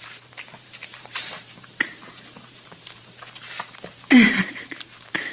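Small dogs biting and chewing pieces of apple, with soft scattered crunches and one short, much louder burst about four seconds in.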